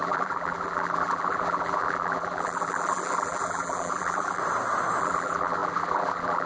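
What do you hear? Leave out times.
Steady road and engine noise inside a moving car's cabin.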